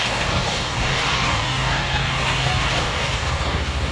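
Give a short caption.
Street traffic: a steady low rumble of vehicle engines, with faint higher tones now and then drifting over it.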